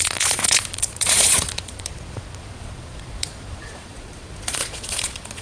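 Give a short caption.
Shiny foil wafer wrapper crinkling and tearing as it is pulled open by hand.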